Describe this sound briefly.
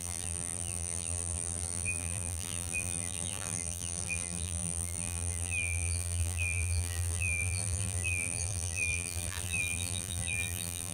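Garden ambience.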